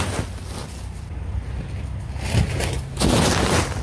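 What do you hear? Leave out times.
Paper leaf bags full of dry leaves crinkling and crunching as they are handled and set down.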